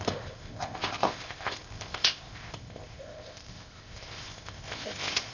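Scattered sharp clicks and knocks, the first three about a second apart and more near the end, over a low rustling background.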